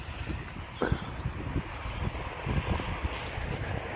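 Wind rumbling on the microphone, with footsteps and rustling through long grass and dry undergrowth, a few soft thuds among them.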